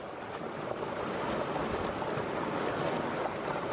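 Steady rushing of a fast-flowing mountain stream.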